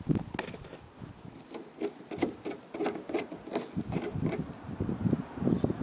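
A car roof antenna mast being unscrewed by hand from its rubber base: an uneven run of short scrapes, creaks and clicks as the threads and rubber twist.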